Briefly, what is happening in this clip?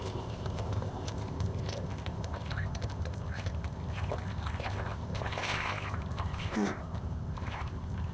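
Small water sounds at the edge of a lake: gentle lapping and trickling with a few light splashes and clicks.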